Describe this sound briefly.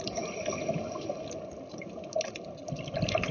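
Underwater recording.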